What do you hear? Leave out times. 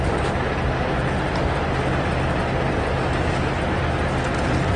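Tanker truck's diesel engine running steadily at idle, with a few light knocks as the loading hose is handled.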